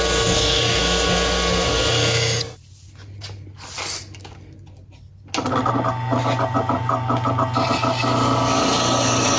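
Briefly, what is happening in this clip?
Electric wheel sharpening machine running with a steady motor hum while a knife blade is worked on its wheels.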